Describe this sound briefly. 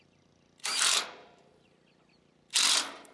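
Cordless impact driver with a 5/16 Allen-head socket running in four short bursts.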